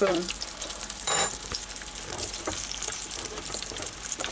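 Apple fritter batter frying in hot oil in a pan: a steady, fine crackling sizzle. About a second in comes a single sharp metallic clink.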